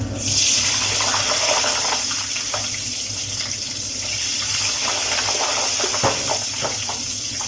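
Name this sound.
deep frying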